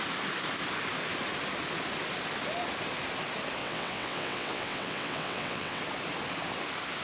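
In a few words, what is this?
waterfall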